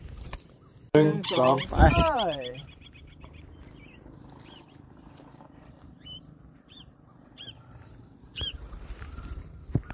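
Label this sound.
cockatiel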